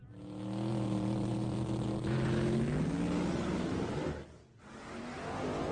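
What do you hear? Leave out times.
Pro Mod drag-racing car engines revving hard at the starting line in turns.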